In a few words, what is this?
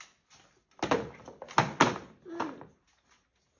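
table knocks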